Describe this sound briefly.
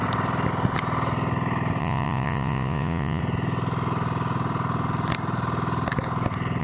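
Small outrigger fishing boat's engine running steadily at a constant speed while under way, with a few sharp clicks over it.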